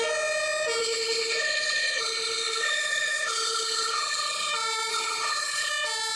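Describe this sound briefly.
German two-tone fire brigade horn (Martinshorn) alternating between a low and a high tone as a fire engine passes.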